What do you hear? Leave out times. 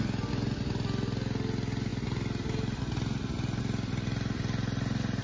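Pond fountain running: a steady low motor hum with a wash of spraying water.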